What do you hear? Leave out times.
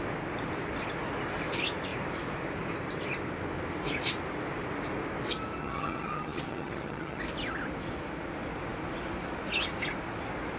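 Caged budgerigars giving short, scattered chirps.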